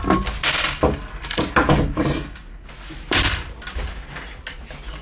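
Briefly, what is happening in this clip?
Battery pack of a Xiaomi electric scooter being pulled out of the scooter's deck by hand: a run of clicks, scrapes and knocks.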